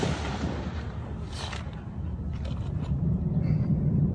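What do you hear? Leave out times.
Gunshots in a shootout.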